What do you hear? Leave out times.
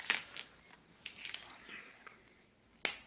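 A few sharp clicks over faint rustling.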